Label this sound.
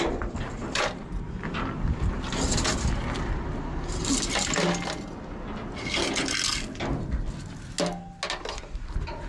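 footsteps on gravel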